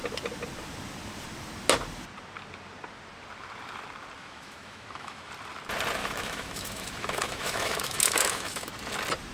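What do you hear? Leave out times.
Camp coffee gear being handled on a metal camp table: sharp clinks and clacks from a hand coffee grinder's parts, a drip-bag holder and a metal mug.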